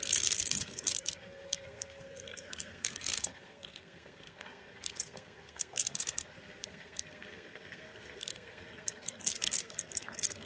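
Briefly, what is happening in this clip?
NIU KQi2 electric scooter riding over rough asphalt.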